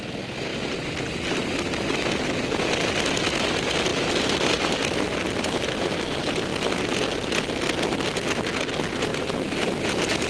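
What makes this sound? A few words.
motorcycle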